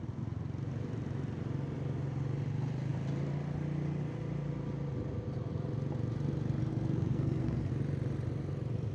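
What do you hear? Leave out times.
Small motorcycle engine running steadily on the move, with wind and road noise.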